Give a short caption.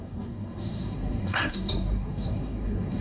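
Chef's knife chopping celery leaves and stems on a wooden cutting board: irregular sharp knocks of the blade on the board.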